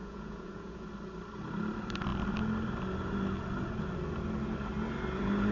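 A motor engine running steadily, growing louder about two seconds in, with two short clicks.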